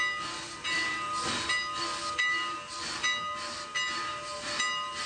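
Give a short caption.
Strasburg Rail Road No. 89, a 2-6-0 steam locomotive, moving slowly under steam: steam hissing.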